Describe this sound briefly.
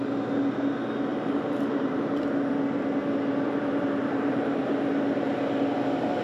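Heavy farm machinery running: big engines under load.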